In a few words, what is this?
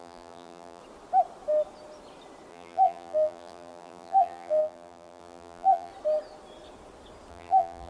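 cuckoo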